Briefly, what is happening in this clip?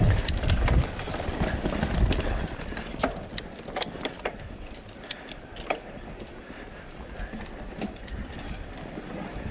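Mountain bike rolling fast down a dirt singletrack, with heavy wind buffeting on the camera microphone and the rumble and rattle of the bike over the trail.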